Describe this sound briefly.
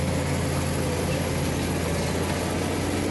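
Caterpillar D7G bulldozer's diesel engine running steadily under load as the machine pushes earth and rock, with a high whine above the engine note.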